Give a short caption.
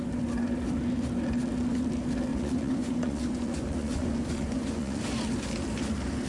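Steady rolling noise of a bicycle ride on a paved street: a low rumble and a constant hum.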